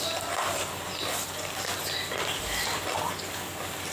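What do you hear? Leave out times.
Hard white banslochan (tabashir, bamboo silica) pieces being bitten and crunched between the teeth close to the microphone. The crunches come irregularly.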